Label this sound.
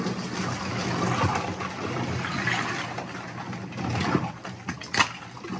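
water and ice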